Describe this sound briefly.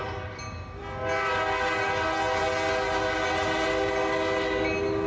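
Approaching diesel freight locomotive sounding its multi-note horn in a series of long blasts with one shorter one, growing louder as it nears.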